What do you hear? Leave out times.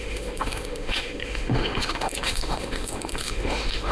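Close-miked eating sounds: frequent sharp cracks and crackles of prawn shell being peeled and bitten, with chewing and sucking, over a faint steady hum.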